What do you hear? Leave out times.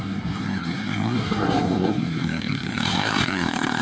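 Motocross dirt-bike engines revving on the track, their pitch rising and falling with throttle and gear changes.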